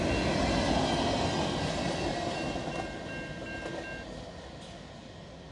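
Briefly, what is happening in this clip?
Freight train rolling past the crossing: a steady rumble and clatter of wheels over the rails.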